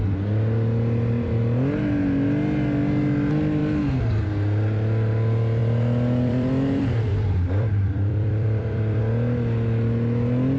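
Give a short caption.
Snowmobile engine heard from on board under way, its pitch rising and falling again and again as the throttle is opened and eased off.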